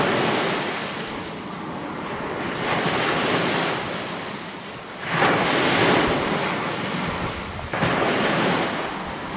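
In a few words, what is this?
ocean waves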